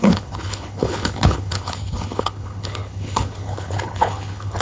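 Cardboard box being handled and pried open by hand: scattered taps, scrapes and crinkles of cardboard and packing tape at irregular moments, over a faint steady low hum.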